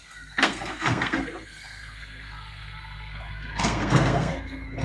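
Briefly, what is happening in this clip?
Komatsu PC78 mini excavator's diesel engine running steadily while it works broken old asphalt.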